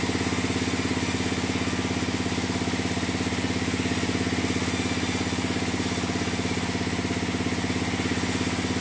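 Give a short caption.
Large sawmill band saw running steadily, its drive giving a constant loud hum with several steady tones, as logs and boards are worked through the blade.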